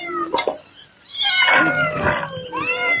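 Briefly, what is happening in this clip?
Several cats meowing for food, about four loud meows in a row.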